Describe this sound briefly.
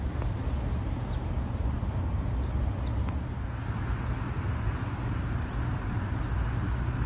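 Small birds chirping in short, high, repeated notes, faint over a steady low rumble.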